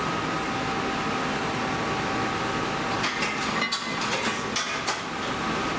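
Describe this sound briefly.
Steady whirr of a gym fan with a constant hum.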